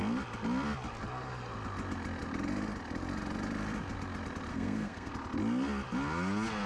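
Husqvarna TE300i fuel-injected two-stroke enduro engine pulling the bike at low speed, its revs rising and falling in short blips. The biggest rise and fall comes about five to six and a half seconds in.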